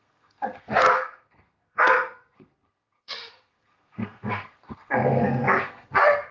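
Two dogs, a borzoi and a yellow Labrador, play-fighting: two sharp barks, then a string of growls and grunts with a longer growl near the end, and a last bark.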